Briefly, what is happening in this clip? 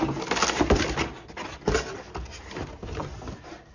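Cardboard box and packaging handled: rustling, scraping and knocks as an enamelled cast-iron pot is pulled out of its box.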